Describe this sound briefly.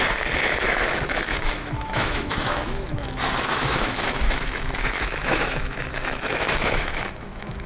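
Clear plastic garment bags crinkling as they are handled, in irregular rustles with a few sharper crackles.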